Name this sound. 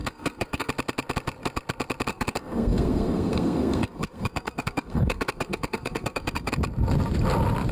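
paintball marker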